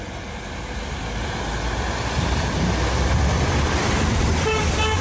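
A van driving through deep floodwater at a ford: the rush and splash of its bow wave over a low engine rumble, growing louder as it passes close.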